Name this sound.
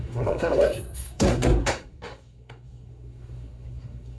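knocks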